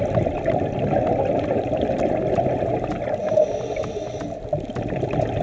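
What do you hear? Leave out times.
Muffled underwater bubbling and gurgling from a scuba diver's regulator exhaust.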